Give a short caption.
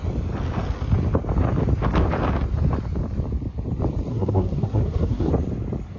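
Strong, gusting wind buffeting the microphone, with surf washing over the rocky shore beneath.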